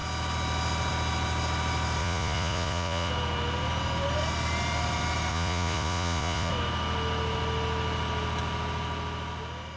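Truck-mounted crane's diesel engine running steadily, fading in at the start, with a thinner whine above it that dips and rises in pitch a few times.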